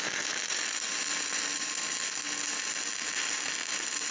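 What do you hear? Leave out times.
Stick (arc) welding on a steel floor jack frame: a few short clicks.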